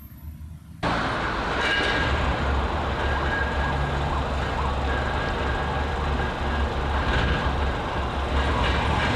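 LiAZ-677M city bus's V8 petrol engine idling while the bus stands still: a steady, loud low rumble that starts abruptly about half a second in.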